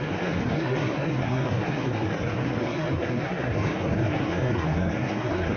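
Large poultry-house exhaust fans running together, a loud steady rushing noise with a low hum. Extra fans have been switched on because the house needs more air.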